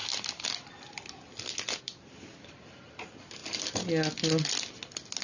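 Plastic shrink-wrap on a multipack of bar soap crinkling as it is handled, in bursts over the first two seconds and again near the end.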